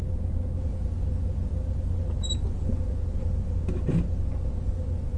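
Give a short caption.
A steady low hum.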